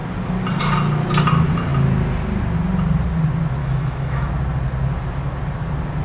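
Light clicks of small metal parts being handled while soldering a dynamic microphone's lead wires: two quick taps about a second and one and a half seconds in, over a steady low hum.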